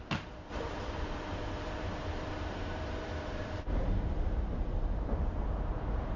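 Electric commuter train running, heard from inside the carriage: a steady rumble with faint steady motor tones. A sharp click comes just after the start, and the rumble grows louder and deeper about four seconds in.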